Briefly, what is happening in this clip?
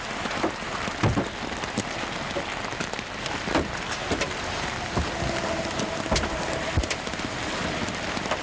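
Heavy rain mixed with hail falling, a dense hiss full of sharp clicks from hailstones striking.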